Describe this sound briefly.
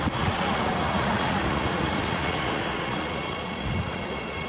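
Bombardier 4000-series electric multiple unit pulling away from the station: rumble of wheels on the rails and the whine of its electric drive.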